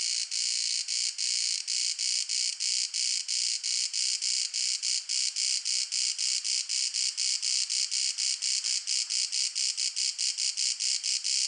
Soundscapes > Nature
Crickets singing in Venice Lido
Crickets singing recorded at Venice lido in the late summer afternoon Recorded with Tascam Portacapture X6
insects, crickets, evening, summer, field-recording, Cricket, nature